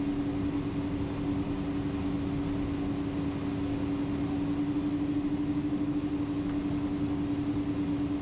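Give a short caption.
Cabin noise of a Boeing 777-200 taxiing, its Pratt & Whitney PW4000 turbofans at low taxi power.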